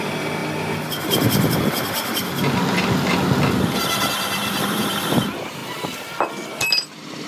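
Metal lathe running and turning a steel axle shaft, the cutting tool peeling off steel chips, then several separate sharp hammer blows on the steel axle shaft near the end.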